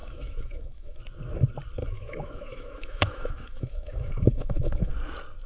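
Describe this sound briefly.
Seawater gurgling and sloshing around the camera while diving, full of small clicks and knocks.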